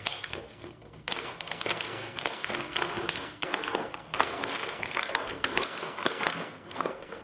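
Thin plastic blister packaging crinkling and crackling as it is pulled and torn off a cardboard backing card, a busy run of sharp crackles that grows loud about a second in.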